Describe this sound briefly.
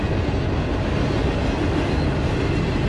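Freight train cars rolling past.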